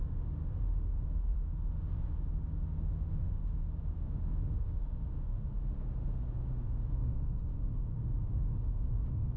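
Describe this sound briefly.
A vehicle driving at a steady cruising speed: a constant low rumble of engine and tyres on the road.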